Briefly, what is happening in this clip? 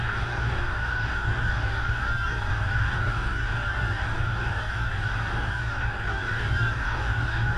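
Steady road and wind noise of a car driving at speed, picked up outside on the bonnet: a constant low rumble with a steady hiss and no changes.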